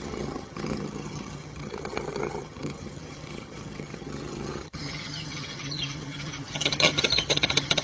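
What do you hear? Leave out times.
A domestic cat purring softly while it is scratched under the chin.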